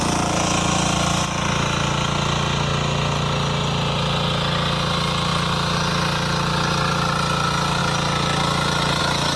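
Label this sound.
power weeder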